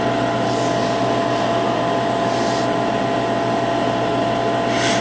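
Steady hiss with a low electrical hum, the room tone of the recording, with three faint, brief soft swishes.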